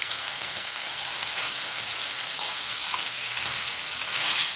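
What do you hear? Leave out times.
Raw chicken pieces sizzling in hot coconut oil in a wok as they are tipped in and stirred with a metal spatula, a steady frying hiss with small crackles.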